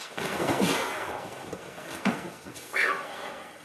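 Black leather couch rubbing and squeaking as one man slides over and another sits down beside him, with a few short squeaks that slide in pitch.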